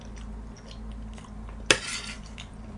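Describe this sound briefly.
Metal fork scraping and clinking against a plate while picking up creamy penne pasta, with a few sharp clinks, and soft chewing in between. A steady low hum runs underneath.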